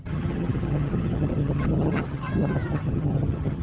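Wind rushing over the camera microphone and the Jeep's driving rumble. About two and a half seconds in, a man's short, slightly falling laugh from the Jeep that sounds more like a crow cawing than a human.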